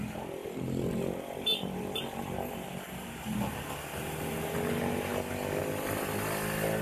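Motorcycle engine running under way, its pitch drifting up and down with the throttle, with a brief double high blip about one and a half seconds in.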